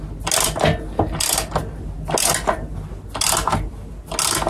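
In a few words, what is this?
ratchet wrench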